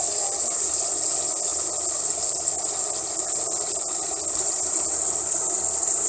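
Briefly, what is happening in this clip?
Kitchen tap running a steady stream into a stainless-steel pot of water and wheat grains in a steel sink, while the grains are washed by hand.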